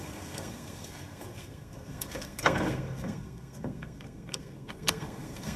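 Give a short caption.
Hitachi passenger elevator in use. A call button clicks.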